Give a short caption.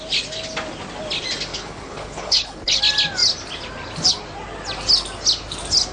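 Baya weavers chattering in a colony: many short, high chirps overlapping in an irregular stream, with a few faint lower whistled notes.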